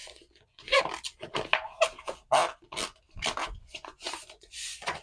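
Plastic squeegee scraping over holographic laminate film in short irregular strokes as the film is smoothed down, with the film and its backing sheet crinkling.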